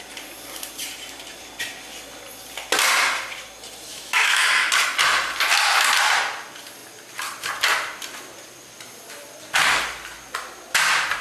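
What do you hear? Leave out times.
Frozen coffee ice cubes clattering and knocking in a clear plastic box as a hand picks through them. The sound comes in several bursts.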